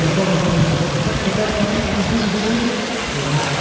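Outdoor background: a steady wash of noise with faint, distant voices.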